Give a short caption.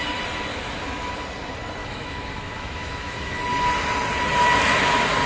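Airbus A320's twin jet engines during its take-off roll along the runway: a steady whine over a rumble.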